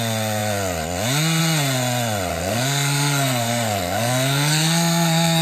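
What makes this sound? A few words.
chainsaw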